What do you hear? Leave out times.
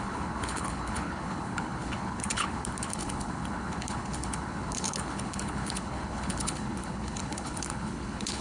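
A parrot nibbling a water-softened spicy shrimp cracker held in its foot.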